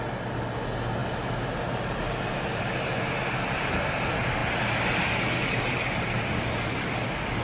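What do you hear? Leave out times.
Heavy diesel machinery running steadily: a low engine drone with a constant hum under a wash of mechanical noise.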